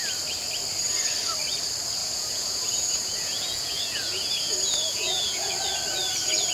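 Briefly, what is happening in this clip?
Lakeside night chorus of crickets and frogs. Insects shrill steadily in two high bands under repeated bursts of quick chirping calls and a lower warbling chorus.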